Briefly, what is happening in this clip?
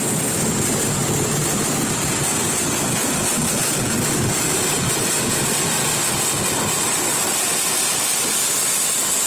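Kerala temple fireworks finale (vedikettu): a dense, unbroken barrage of firecracker explosions so close together that they merge into one continuous, very loud rumble.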